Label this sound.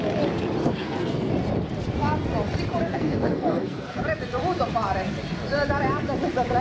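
voices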